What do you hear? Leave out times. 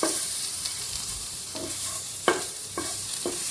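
Marinated chicken pieces sizzling steadily in a frying pan.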